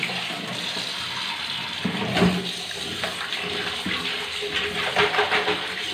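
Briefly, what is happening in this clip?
Tap water running into a steel bowl in a stainless steel sink as pieces of fish are rinsed by hand, with splashing and a couple of knocks against the bowl.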